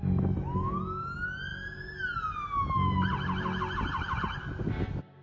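Emergency vehicle siren: one slow rising and falling wail, then a fast yelp warble for about a second and a half, over a steady low hum. It cuts off abruptly shortly before the end.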